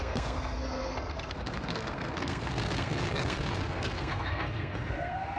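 Aerial fireworks shells booming, with a continuous low rolling rumble and a few sharp reports on top of it.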